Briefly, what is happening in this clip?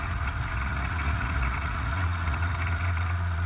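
Briggs & Stratton LO206 single-cylinder four-stroke kart engine running hard under race load, heard from the kart's front fairing. A loud, steady drone whose pitch dips and recovers slightly every so often.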